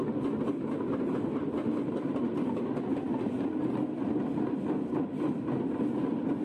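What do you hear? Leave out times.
Troupe of marching drummers with waist-slung drums beating fast, dense, unbroken drumming, loud and steady throughout.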